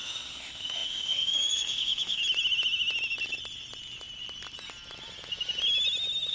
United States Minor Outlying Islands - Laysan albatross dancing ...
Sand Island ... Midway Atoll ... Laysan albatross dancing ... upwards of eight birds involved ... birds leaving and joining ... lavalier mics either side of a fur covered table tennis bat ... think Jecklin disc ... though much smaller ... background noise ... they were really rocking ...
12 March 2012, 19:01